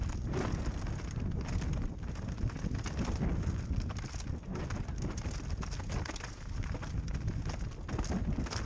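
Mountain bike running fast over a rough dirt forest trail: a steady low rumble of wind buffeting the microphone, with irregular knocks and rattles from the bike over roots and stones.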